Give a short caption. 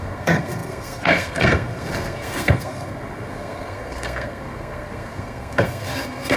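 Hands sweeping cut red onion and sliced green onion across a wooden cutting board into a tray. The sound is a few short scrapes and light knocks against the board and tray.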